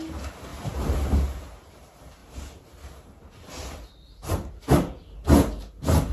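Duvet and bedding rustling as a bed is made and the cover is spread and smoothed. Past the middle come four short thumps about half a second apart.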